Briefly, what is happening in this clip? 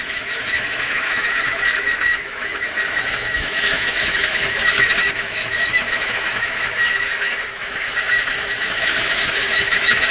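Vintage LEGO 726 Western Train running laps on its blue plastic rails: the steady high whine of its small electric motor over the rattle of the wheels on the track.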